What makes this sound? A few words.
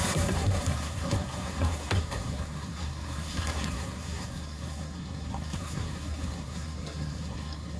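boat gear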